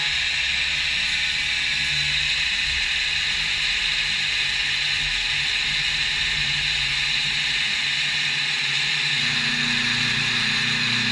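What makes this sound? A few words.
CNC mill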